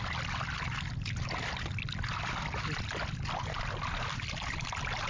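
Water splashing and sloshing in a shallow muddy pool as hands grope through it for fish, a run of quick, irregular splashes.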